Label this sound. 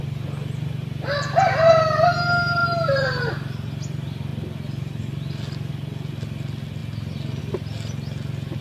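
rooster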